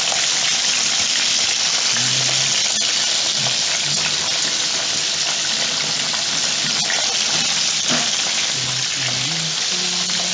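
Hot oil sizzling steadily as thin potato slices fry in a saucepan and floured fish pieces fry in a pan beside them.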